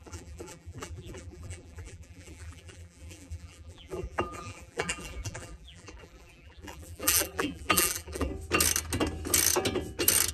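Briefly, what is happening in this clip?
Ratchet wrench tightening the brake caliper bracket bolts from behind the rotor. Faint handling noise comes first.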